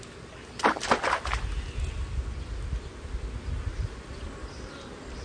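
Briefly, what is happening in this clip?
Outdoor countryside ambience.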